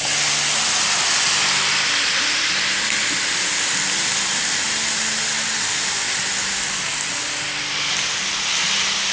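Marinated chicken strips with sliced onion and bell peppers hitting a hot nonstick frying pan and sizzling hard. The sizzle starts suddenly as the food goes in and holds steady, with a single light click about two and a half seconds in.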